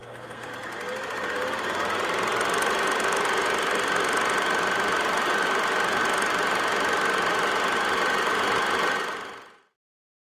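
Film projector running steadily, a mechanical whir that fades in over the first couple of seconds and fades out near the end.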